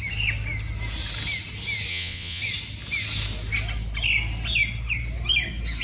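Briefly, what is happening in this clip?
Many birds chirping and calling in the trees, a dense chorus of short, quick, mostly downward-sweeping notes, over a low rumble.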